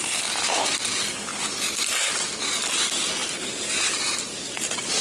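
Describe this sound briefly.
Bauer hockey skate blades scraping and gliding on outdoor rink ice: a steady hiss full of small clicks.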